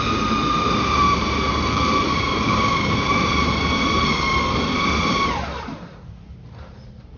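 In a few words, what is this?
electric motor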